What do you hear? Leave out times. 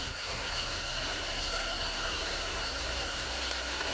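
The electric L-motors and plastic gear train of a CADA C61056 brick-built RC bulldozer running steadily as it drives on its tracks over a wooden floor.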